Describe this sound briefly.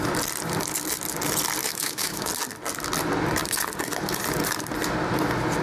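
Foil trading-card pack wrapper being torn open and crinkled by hand.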